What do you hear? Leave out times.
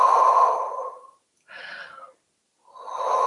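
A woman breathing slowly and audibly while she holds a deep stretch.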